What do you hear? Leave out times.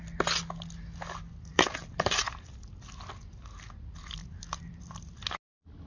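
Metal spoon mixing raw boneless chicken pieces into a thick cornflour, egg and sauce marinade in a plastic tub: irregular wet squelches and scrapes of the spoon against the plastic.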